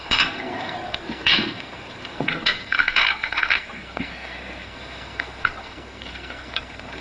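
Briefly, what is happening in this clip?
Cutlery and dishes clinking as people eat.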